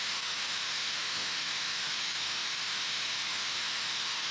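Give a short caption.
Large vertical band sawmill with its CNC log carriage running: a loud, steady hiss of machinery.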